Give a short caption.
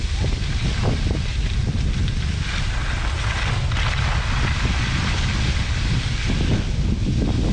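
Wind buffeting the microphone of a downhill skier's camera, a heavy steady rumble, with skis hissing and scraping over groomed snow.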